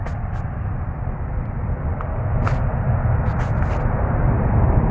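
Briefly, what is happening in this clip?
Rustling of a woven plastic sack with scattered clicks and knocks as pequi fruits are handled in it, over a steady low rumble.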